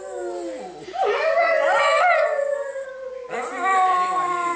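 Small white shaggy dog howling: long drawn-out howls that slide down in pitch, with two short breaks between them.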